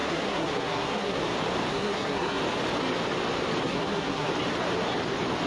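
Fast river rapids rushing over rocks: a steady, loud rush of whitewater.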